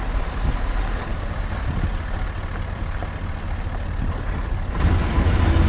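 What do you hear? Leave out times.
Toyota LandCruiser 76 Series V8 turbo-diesel driving on a dirt bush track.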